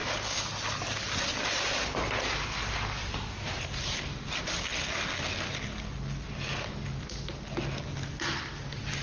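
Hands rustling and handling parts and tools at the stripped-down two-stroke engine of a 1986 Honda CR125, with a few sharp small clicks in the second half.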